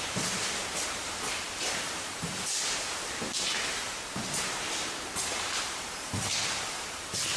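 Slow footsteps on a hard floor, short knocks about once a second.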